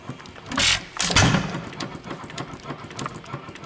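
Moody (Jacobson) sideshaft hit-and-miss gas engine running on its new muffler: it coasts with a fast light clicking from its valve gear and ignitor, then fires. There is a loud sharp beat about half a second in and a heavier, lower one half a second later.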